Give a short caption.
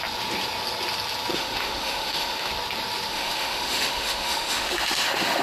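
Running river water, with scattered sharp clicks and a few low thumps.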